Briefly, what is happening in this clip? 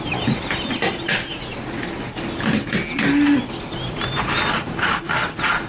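Clicks, knocks and rattles of a plastic flashlight being unscrewed and taken apart by hand.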